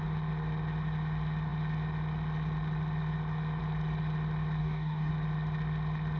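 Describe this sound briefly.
Single-engine Cessna's piston engine and propeller droning steadily in level flight, heard loud inside the cabin: one strong low hum that holds a constant pitch, with a wide rushing noise above it.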